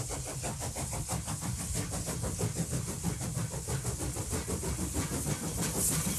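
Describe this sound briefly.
A train running, with a fast, even rhythmic beat that keeps on steadily and loudly throughout.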